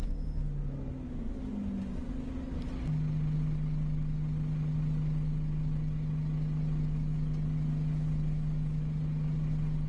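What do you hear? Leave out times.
Scania OmniCity N230UD double-decker bus's five-cylinder diesel engine heard from inside the lower deck, its note rising and falling through the gear changes over a constant deep rumble.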